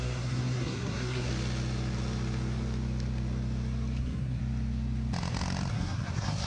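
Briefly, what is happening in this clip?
1967 Ford 2000 tractor's three-cylinder engine running as the tractor is driven.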